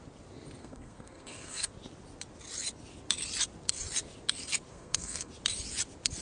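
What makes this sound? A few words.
knife sharpening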